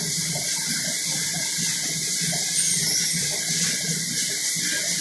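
Forklift with a paper-roll clamp running as it lowers a kraft paper reel onto a stack: a steady hiss over an uneven low hum.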